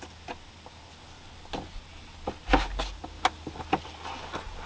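Irregular light clicks and knocks of hand tools and metal parts being handled, with a dull thump about halfway through.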